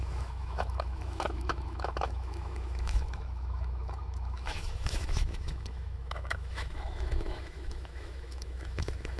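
A cat crunching dry kibble from a plastic bowl: a scatter of sharp crunches and clicks, bunched in the first couple of seconds, with one more about six and a half seconds in.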